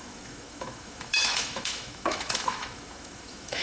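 A spatula scraping butter out of a measuring cup into an aluminium pan: a few faint clicks and taps over quiet room tone.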